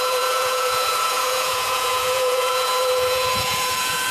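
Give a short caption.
Cooling fans of a running Bitcoin mining machine.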